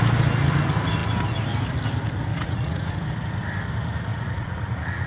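A motor vehicle passing and fading away. Its engine hum and road noise are loudest at the start and die down over the next few seconds.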